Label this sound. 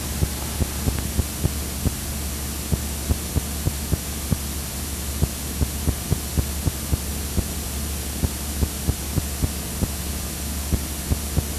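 electrical hum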